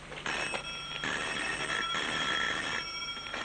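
Electric doorbell ringing in three short rings close together, starting just under half a second in.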